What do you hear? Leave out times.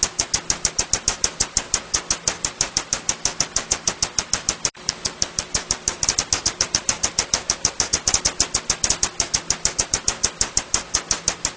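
Ussuri bat's echolocation calls, made audible by a bat-detector recording.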